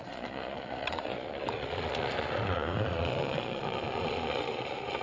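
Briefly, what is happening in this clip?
Drift trike's rear wheels rolling and sliding on asphalt.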